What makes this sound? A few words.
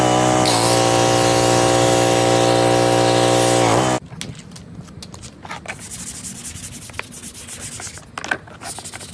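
scrub brush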